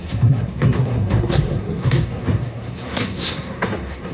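A dog pawing at a toilet paper roll and pulling paper off it: irregular short scratches, rustles and taps of paper and the roll on its holder.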